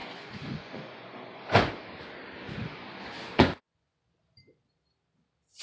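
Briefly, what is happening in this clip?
Knocks, clunks and handling noise of someone moving about a small room and picking things up, over a steady hiss.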